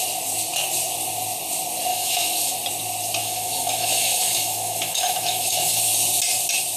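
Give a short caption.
Plastic parts of a Jura Z6 brewing unit being handled.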